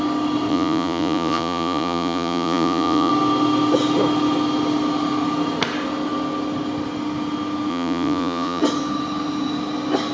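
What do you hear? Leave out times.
K+G Wetter SM 45 STL bowl cutter starting up and running empty with a steady motor hum.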